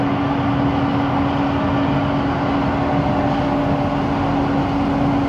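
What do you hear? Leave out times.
Cabin noise of an LRT Jabodebek train in motion: a steady rumble with a constant humming tone.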